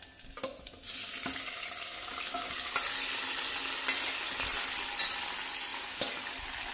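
Marinated mutton tipped from a steel bowl into hot oil and browned onions in a steel pot: a few knocks as the bowl and first pieces land, then a loud sizzle starts about a second in and slowly dies down, with occasional pops.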